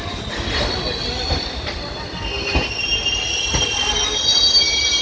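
Indian Railways train's wheels squealing on the rails in several high, steady tones as it slows along the platform, over a low rumble, with two sharp knocks, about two and a half and three and a half seconds in, as the wheels cross rail joints.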